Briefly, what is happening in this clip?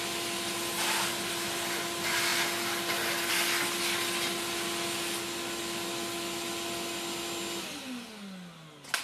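Shop vacuum running steadily.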